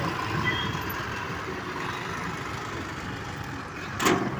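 Steady road-traffic noise heard from a moving motorcycle riding behind a lorry: an even rumble of engines and tyres, with a short loud burst about four seconds in.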